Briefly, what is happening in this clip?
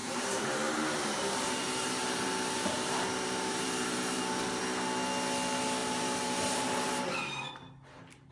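Pressure washer motor running with a steady whine and spray hiss.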